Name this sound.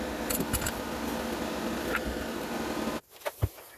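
welder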